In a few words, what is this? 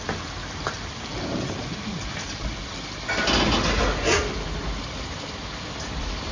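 sizzling food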